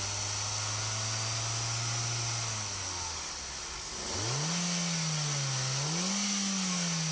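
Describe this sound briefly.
Hyundai i20's four-cylinder petrol engine idling, heard from the open engine bay.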